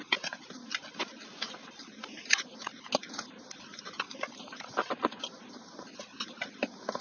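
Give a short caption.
Scattered small clicks and taps of hand-blender parts being handled as the replacement motor is fitted back into the Arzum Speedmix AR1013's plastic housing.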